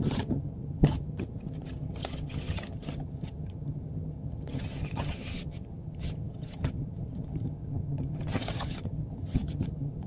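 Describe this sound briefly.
Crinkling and rustling of the white packing wrap in a new faux-leather handbag as hands handle and pull at it, in short irregular bursts.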